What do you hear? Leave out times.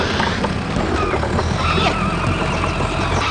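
Tractor engine sound running steadily.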